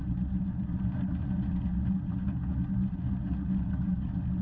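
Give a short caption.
Steady low rumble of the 15-inch-gauge steam locomotive 'Northern Rock' and its train on the move, heard from a camera mounted on the locomotive's cab side.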